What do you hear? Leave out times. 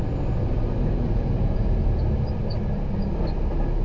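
Truck's diesel engine running steadily at low speed, heard from inside the cab.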